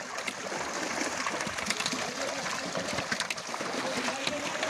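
Many fish crowded in a pulled net thrashing at the water's surface: a continuous churning splash dotted with many small sharp slaps.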